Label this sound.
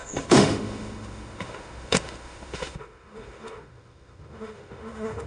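trailer door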